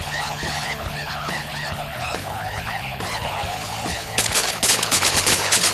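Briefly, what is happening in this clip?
A big flock of snow geese calling continuously.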